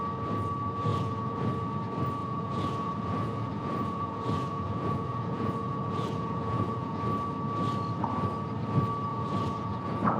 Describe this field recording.
gale, wind, wind-turbine, creaks, bangs